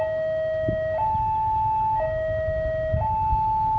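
Railway level-crossing warning alarm sounding a two-tone hi-lo signal, switching between a higher and a lower tone about once a second, the signal that the crossing is closing for an approaching train. A low rumble runs underneath.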